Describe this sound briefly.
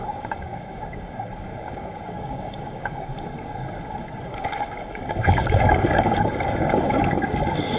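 Scuba diver breathing through a demand regulator, heard underwater through a camera housing: a short hissing inhale.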